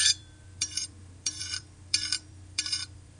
Fork Knife on plate Scuffs and scrapes close to mic
Sounds of scuffing and scraping from a fork and knife on an empty plate recorded close to a mic.